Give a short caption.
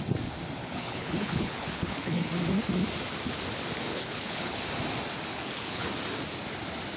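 Small waves washing onto a sandy beach in a steady rush, with wind buffeting the microphone.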